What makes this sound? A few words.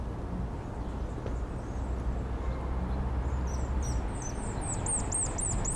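bird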